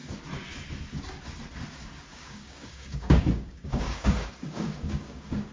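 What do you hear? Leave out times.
Cardboard packaging and plastic bag wrapping rustling and scraping as a boxed metal chop saw is pulled out and handled. Several knocks and thumps come through.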